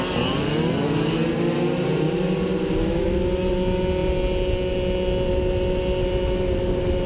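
Small 48cc racing scooter engine heard up close, revving up with a rising whine for about three seconds as it accelerates, then holding a steady high pitch at full speed.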